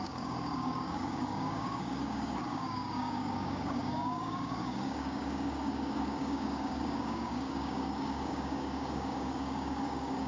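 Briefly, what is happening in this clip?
Diesel engines of a Kubota mini tractor stuck in deep mud and a cage-wheel tractor beside it, running steadily.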